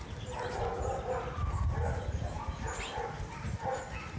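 Miniature schnauzer puppies whining and yipping in a run of short, wavering calls while they play. A dull low thump comes about two seconds in.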